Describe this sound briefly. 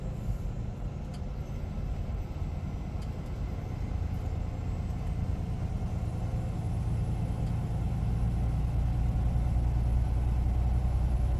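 Semi-truck's diesel engine running with a steady low drone that swells and eases a few times, its pitch and loudness shifting with the engine's load.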